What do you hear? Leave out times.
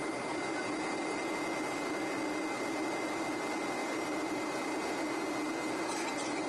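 Steady cabin noise inside a Boeing 757 on approach: the rush of airflow and the drone of the wing-mounted jet engine, with a thin high whine held steady.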